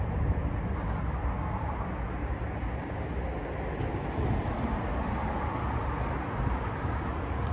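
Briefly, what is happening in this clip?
Steady hum of road traffic.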